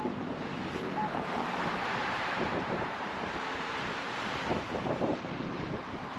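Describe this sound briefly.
Road traffic.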